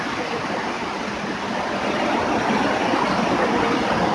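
Steady rainfall: a dense, even hiss of raindrops, a little louder from about two seconds in.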